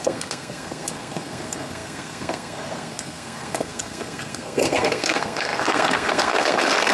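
A few faint clicks and touches as hands handle a glass bowl packed with moss, then, about five seconds in, a louder crackly rustling and crinkling as a hand rummages in a plastic bag of sphagnum moss.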